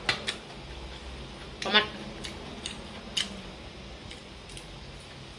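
Metal spoon and fork clinking against a stainless steel serving bowl while food is scooped: a handful of sharp, spread-out clicks.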